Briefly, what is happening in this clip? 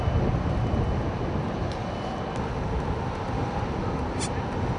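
Steady low outdoor rumble beside a large ship at the pier, the mix of ship machinery and wind, with a couple of brief clicks.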